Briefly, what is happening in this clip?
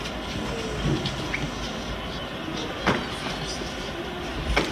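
Karate sparring.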